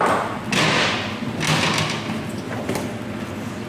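Two-post vehicle lift being cleared from under a car: a few metal clunks and knocks, the loudest about a second in with a short ring after it.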